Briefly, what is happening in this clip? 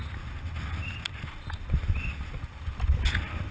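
Mountain bike descending a dirt trail at speed: wind rushing over the microphone and the rumble of tyres on dirt, with the bike clattering over bumps and several sharp knocks.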